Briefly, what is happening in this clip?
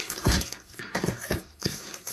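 Gift wrapping paper crinkling and tearing as a wrapped box is unwrapped by hand.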